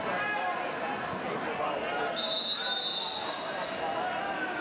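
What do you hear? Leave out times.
Crowd chatter and shouting in a large gym during wrestling matches, with scattered thuds and claps.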